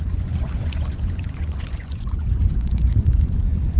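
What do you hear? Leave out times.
Steady low rumble over the sea.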